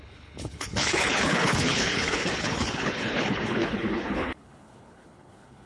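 A very close lightning strike: a sharp crack about half a second in, then a loud, crashing thunderclap that carries on for about three and a half seconds and cuts off abruptly. A quieter steady hiss follows.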